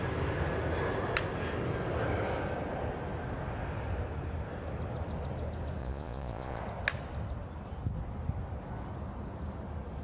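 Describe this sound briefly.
An aircraft flying overhead.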